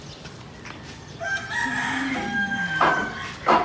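A rooster crowing once, a long call held in stepped pitches, starting about one and a half seconds in. Near the end, two sharp knocks about two-thirds of a second apart.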